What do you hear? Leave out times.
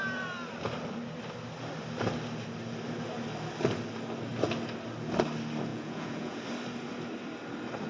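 Boat engines running over churning, wavy water.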